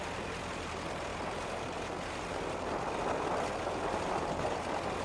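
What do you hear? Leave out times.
Ford farm tractor engine running steadily, heard close up from on board, with water splashing and rushing past the pontoons.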